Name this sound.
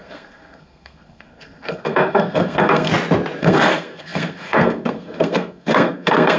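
scraping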